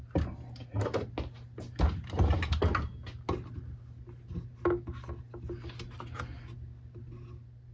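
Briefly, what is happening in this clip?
Handling noise at a workbench: irregular clicks and knocks of needle-nose pliers and the trimmer's plastic fuel tank as new fuel line is threaded through the tank.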